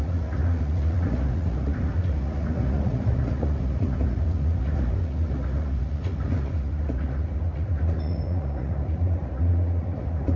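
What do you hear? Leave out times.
Tokyo Monorail rubber-tyred straddle-beam train running along its line, heard from inside the front cab: a steady low drone with a faint regular ticking.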